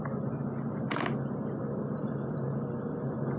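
Water bubbling steadily in the AeroGarden hydroponic reservoir, aerated by the air stone so the water can get air, over a low steady hum. One sharp click about half a second in.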